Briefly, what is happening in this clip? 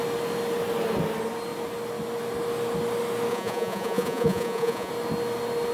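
A few scattered sharp taps and clicks as the fluff is handled.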